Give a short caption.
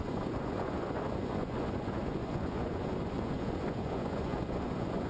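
Wind rushing over the onboard camera of a Multiplex EasyStar RC glider in flight, with the thin, steady whine of its electric motor and pusher propeller underneath.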